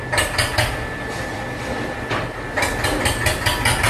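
Marker pen writing on a whiteboard: short scratchy strokes and taps, a few in the first second and a quicker run in the last second or so.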